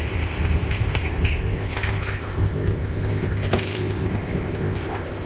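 Ambience aboard a gondola gliding along a canal: steady wind rumble on the microphone over a low wash of water, with a few faint clicks.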